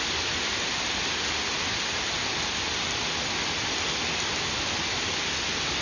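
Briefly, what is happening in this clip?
Heavy rain falling steadily on pavement, grass and trees: a dense, even hiss.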